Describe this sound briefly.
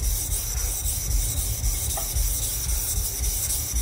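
A sashimi knife's steel blade being stroked back and forth on a wet whetstone, a steady scraping rub.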